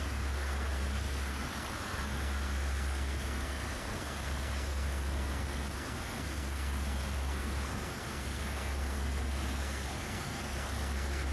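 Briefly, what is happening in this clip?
Brush gantry truck wash running on a tractor-trailer: a steady hiss of water spray over a low machine hum.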